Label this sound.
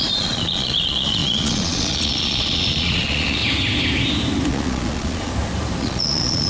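bird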